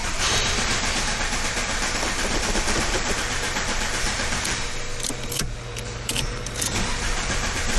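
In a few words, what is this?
car engine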